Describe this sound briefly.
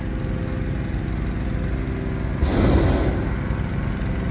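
Hot air balloon propane burner firing in loud roaring blasts.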